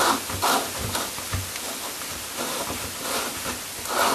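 Chrome bathtub drain being screwed in by hand: a series of short, faint rubbing and scraping sounds as the fingers twist it in its threads, about two a second, pausing about halfway through and then coming again.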